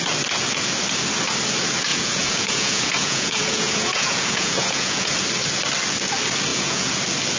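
Sparse, irregular light clicks and ticks, a few per second at most, over a steady low hiss.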